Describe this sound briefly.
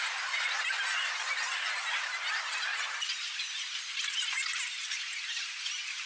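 Busy city street traffic with buses stopping and passing, and a high squeal over it, such as bus brakes.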